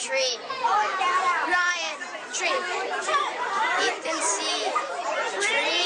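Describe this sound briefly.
Children's chatter: several young voices talking over one another with no pause.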